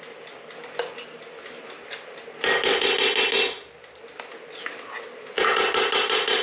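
Metal spoon rapped quickly against the rim of a metal saucepan to knock tomato paste off it: two bursts of about ten fast taps, one about two and a half seconds in and one near the end.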